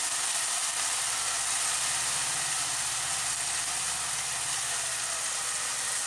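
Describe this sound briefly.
Chopped banana flower frying in hot oil in a steel pot.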